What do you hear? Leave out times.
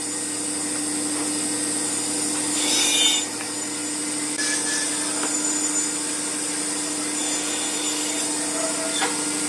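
Table saw with a toothed circular blade running at speed with a steady whine while cutting through solid wood blocks.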